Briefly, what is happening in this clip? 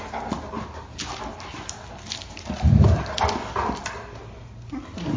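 A Great Dane and a Great Dane puppy play-wrestling on a tile floor: claws click and scrabble on the tile.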